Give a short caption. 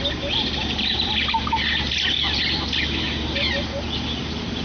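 Several birds calling together in the bush, a busy mix of high chirps and trills.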